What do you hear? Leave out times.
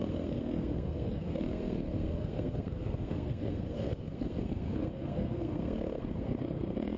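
Dirt bike engine running on the throttle while riding a dirt trail, its pitch rising and falling with throttle and shifts, with clatter from the rough ground.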